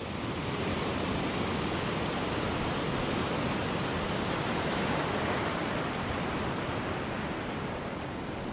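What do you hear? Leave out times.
Ocean surf washing over shallow rocks: a steady, even rush of breaking and receding water with wind on the microphone.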